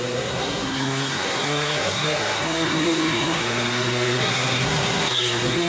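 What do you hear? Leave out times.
Turbocharged RB26 straight-six in a Nissan 240Z revving steadily higher at full throttle on a chassis dyno during a power run.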